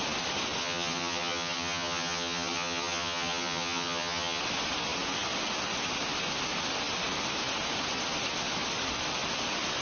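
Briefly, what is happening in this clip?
Heavy rain falling steadily, an even hiss.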